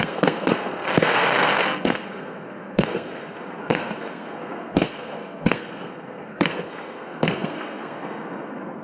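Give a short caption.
A multi-shot fireworks cake (a 25-shot battery) firing shell after shell, each one a sharp bang with a rumbling tail.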